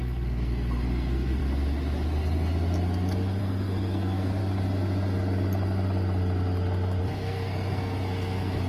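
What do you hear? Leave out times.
Heavy earthmoving machinery's diesel engine running loudly, its pitch stepping up and down as the revs change.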